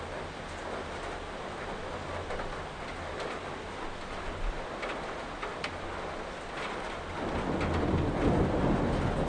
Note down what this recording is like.
Thunderstorm in Moscow, recorded from the windowsill of a flat at the 8th floor